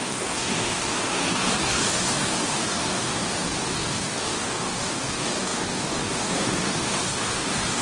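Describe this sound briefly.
Heavy rain pouring steadily in a torrential downpour, an even hiss.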